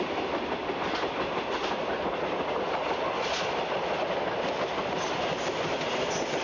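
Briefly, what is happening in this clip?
Diesel-hauled coal train of loaded hopper wagons rolling past, the wagons' wheels clattering over the rail joints.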